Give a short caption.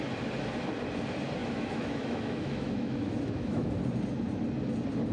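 Diesel railcar running at speed through a tunnel, heard from the front cab.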